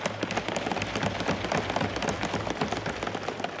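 Assembly members applauding: a dense, steady patter of many hands, with no voice over it.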